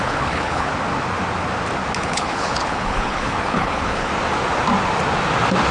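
Steady street traffic noise with a few light knocks, about five, spread through the second half, as giant hollow plastic chess pieces are handled and set down on the board; the sharpest knock comes near the end.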